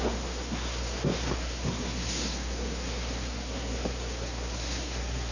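Steady low electrical hum, with a few soft thumps and a brief rustle as hands handle cotton batting on the chair, the loudest thumps about a second in.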